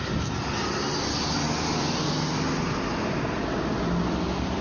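Steady road traffic: cars driving past with engine hum and tyre noise.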